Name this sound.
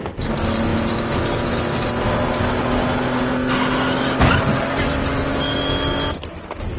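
car engine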